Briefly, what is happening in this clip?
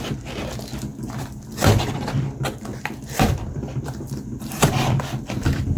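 Mailing package being cut open with a fillet knife and pulled apart: the packaging crinkles and tears, with a few sharp knocks.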